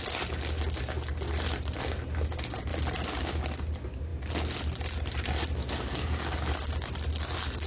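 Plastic Lego parts bags crinkling and rustling as they are handled, with many small sharp clicks and a brief lull about three and a half seconds in. A steady low hum runs underneath.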